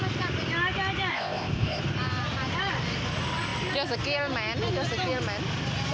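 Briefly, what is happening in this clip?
Open-air market ambience: several people talking, over a steady low rumble like a nearby engine running.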